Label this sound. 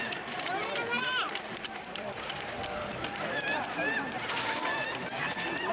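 starting gun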